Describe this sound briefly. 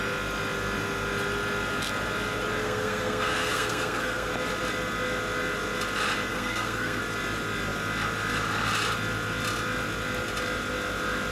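Harbour crane running steadily as it lowers a sailing yacht on slings into the water: a constant mechanical hum with a few tones held throughout, and scattered clicks and knocks.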